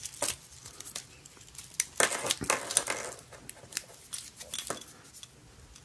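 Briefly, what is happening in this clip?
Thin plastic protective film being peeled and crinkled off a stainless-steel watch bracelet, in short irregular crackles and clicks.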